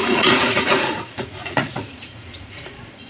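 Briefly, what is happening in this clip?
A long metal ladle scraping and knocking against a steel kadai as thick cooked chicken masala is turned and lifted, in a few separate clinks and scrapes.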